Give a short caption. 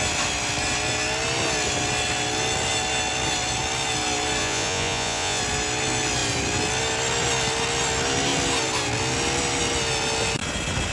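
Gas-powered ice auger's small engine running at high revs as it drills a hole through lake ice.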